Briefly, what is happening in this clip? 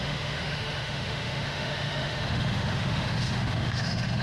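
Claas Lexion 780 combine harvester running while cutting wheat, with the John Deere 6215R tractor pulling the chaser bin alongside: a steady engine drone with a low hum. It grows louder.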